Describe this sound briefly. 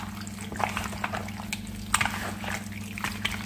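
Raw chicken pieces being mixed by hand in a plastic bowl.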